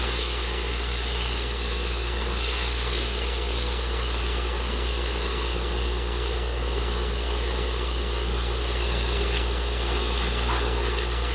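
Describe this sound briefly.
Truck-mounted borewell drilling rig running steadily, its engine and drilling gear working without a break.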